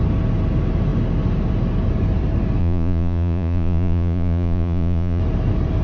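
Helicopter in flight heard from inside the cabin: a loud steady engine-and-rotor drone with a thin steady whine above it.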